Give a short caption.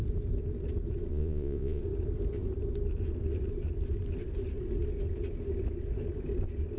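Bicycle rolling on asphalt, heard through a camera mounted low on the bike: a steady rumble of the tyres and road vibration, with scattered small rattling clicks from bumps in the surface.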